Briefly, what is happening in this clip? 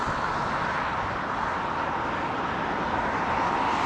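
Distant engine noise that swells and fades, with a low rumble under it.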